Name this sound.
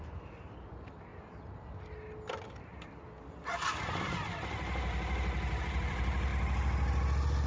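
motorcycle engine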